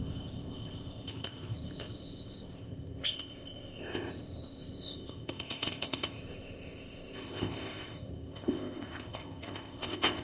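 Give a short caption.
Old, hardened rubber fender beading being pulled out from between a VW Beetle's rear fender and body.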